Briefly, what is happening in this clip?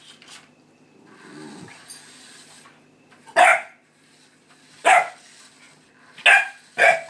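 A puppy barking at an unfamiliar light-up toy: about a dozen sharp single barks at uneven intervals.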